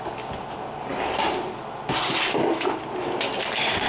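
Kitchen cabinet being opened and shut, a few knocks and rustles starting about halfway through, as a roll of paper is taken out.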